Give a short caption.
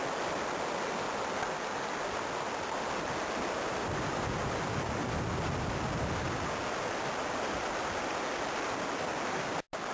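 Creek whitewater rapid rushing steadily.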